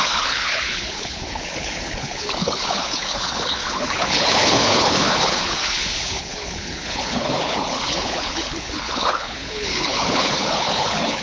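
Small sea waves breaking and washing up over a pebble beach, the hiss of surf and foam swelling and fading about every five seconds.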